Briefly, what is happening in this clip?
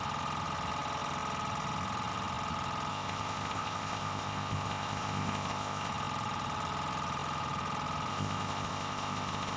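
A small fishing boat's engine running steadily at a constant speed, with a steady high whine over it.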